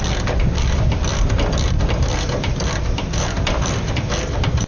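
Socket ratchet wrench clicking in a fast, uneven string as the bolts connecting an aileron push-pull rod are backed out. The clicking cuts off abruptly near the end.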